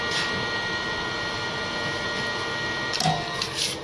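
Draper Expert 80808 induction heater running while heating a seized exhaust-clamp nut red hot: a steady hum with a few fixed high whining tones and a hiss. A short clatter comes about three seconds in, with another knock just before the end.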